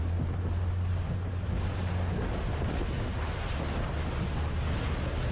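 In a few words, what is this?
wind and water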